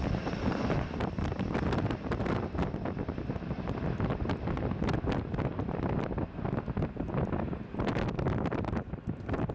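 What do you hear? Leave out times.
Boeing 737's twin CFM56 jet engines at takeoff thrust as the airliner rolls past along the runway: a steady jet noise with high whining tones that slowly fall in pitch.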